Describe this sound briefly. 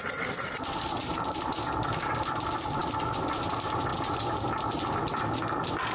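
Dozens of glass marbles rolling down a wooden zigzag slope, clicking against each other and the wood and dropping into a toy truck's bed in a dense, continuous clatter.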